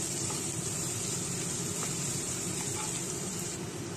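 Chopped onions and green chillies sizzling in hot oil in a nonstick pan, stirred with a wooden spatula, with a few light taps of the spatula against the pan. The sizzle is steady, its high hiss dropping a little near the end.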